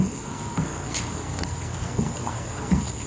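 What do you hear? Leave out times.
Steady high insect trill, with a few soft thuds scattered through it.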